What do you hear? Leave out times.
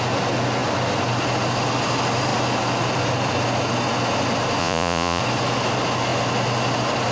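Steady aircraft engine drone heard from inside the cabin in flight.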